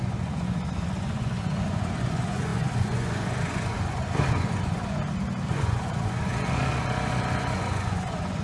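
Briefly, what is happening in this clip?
KTM 690 Duke R's single-cylinder engine running at low speed, heard from on board the bike: a steady low rumble.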